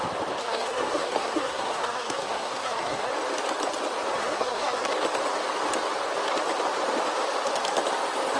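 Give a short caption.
Ride-on scale GE23 locomotive and riding car rolling along a miniature railway, a steady rolling rumble of wheels on rail with scattered clicks as the wheels pass rail joints.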